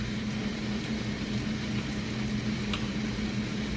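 Breaded zucchini slices frying in oil in a tall stockpot, a weak, steady sizzle over a constant low hum, with one light click about three seconds in.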